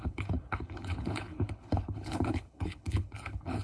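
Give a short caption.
A utensil stirring slime mixture in a plastic mixing bowl, with quick, irregular scraping and tapping against the bowl's sides.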